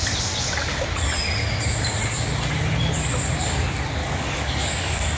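Steady low rumble with a soft hiss of open-air background noise, without distinct splashes.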